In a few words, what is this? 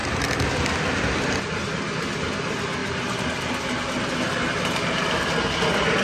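model train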